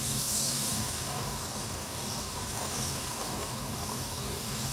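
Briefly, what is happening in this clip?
Food-stall kitchen noise: a low steady hum.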